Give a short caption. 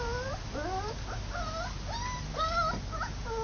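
Dog whimpering: a run of short, high whines that slide up and down in pitch, one after another.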